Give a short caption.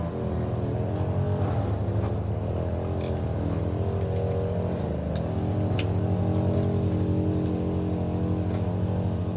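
An engine running steadily, its pitch drifting slowly up and down.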